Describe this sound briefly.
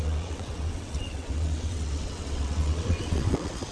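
Low, uneven rumble of wind buffeting the microphone, heard on open water.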